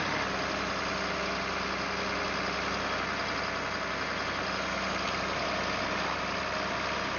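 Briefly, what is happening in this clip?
Crawler dozer's diesel engine running steadily as the machine moves.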